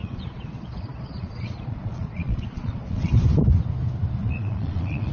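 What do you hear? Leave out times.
Outdoor field ambience: scattered faint bird chirps over a low rumble.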